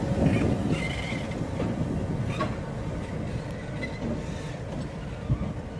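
Transnet Class 35-800 EMD diesel locomotives running as they move slowly along the depot track, with a brief high wheel squeal about half a second in.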